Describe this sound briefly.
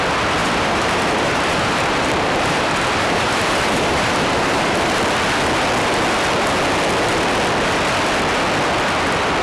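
Loud, steady rush of airflow and motor noise on the microphone of a small camera riding on a radio-controlled model airplane in flight, with no distinct engine note standing out.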